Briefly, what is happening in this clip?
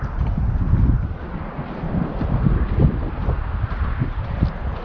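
Wind buffeting the microphone in gusts on an exposed coastal headland, with footsteps on a paved path.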